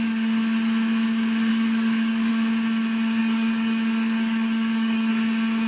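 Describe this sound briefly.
Centrifugal juicer's motor running with a steady whine.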